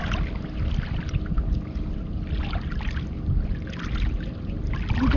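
Low rumble with irregular water lapping and splashing at the river's edge.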